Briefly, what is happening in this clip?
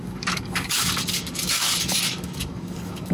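Window tint film being handled and pressed by hand onto wet car window glass: light rustles and taps.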